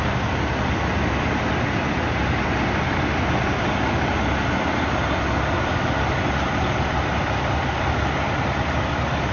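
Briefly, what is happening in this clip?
Heavy truck engine running steadily, mixed with road noise.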